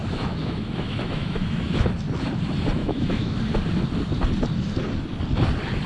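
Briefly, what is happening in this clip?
Heavy wind buffeting the microphone while a kiteboard planes across choppy water, with spray rushing off the board and frequent short slaps as it hits the chop.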